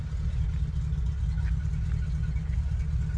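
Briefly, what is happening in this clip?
An engine idling steadily, a low, even hum.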